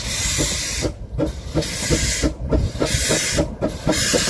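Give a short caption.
Baldwin 590, a narrow-gauge Baldwin 4-6-0 tank steam locomotive, working along at low speed.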